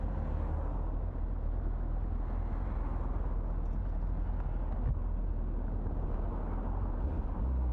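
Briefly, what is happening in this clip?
Suzuki GSR 750 motorcycle's inline-four engine pulling away and accelerating.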